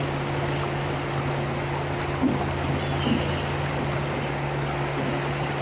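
River water rushing steadily, with a faint, steady low hum underneath.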